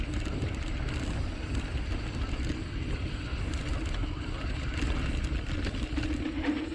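Mountain bike riding fast down a dirt and gravel trail: steady wind buffeting on the handlebar-mounted microphone, with the tyres rolling over loose ground and the bike rattling over bumps.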